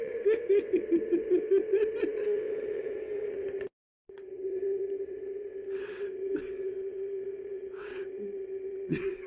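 A man's long, high-pitched wail. It pulses about four times a second near the start, breaks briefly for breath about four seconds in, then is held on one steady pitch.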